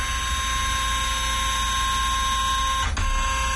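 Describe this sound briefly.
Epson flatbed scanner running an overview scan: the scan-head motor starts with a click and runs with a steady whine of several tones.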